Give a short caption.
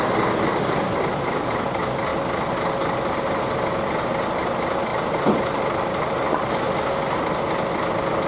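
Heavy trucks' diesel engines running steadily at idle.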